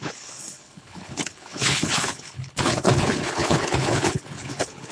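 Brown rice poured from a paper sack onto the steel wire grate of a rice-polishing machine's hopper: a dense rattling hiss of grains hitting metal, which swells about two seconds in and eases off near the end, with the paper sack rustling.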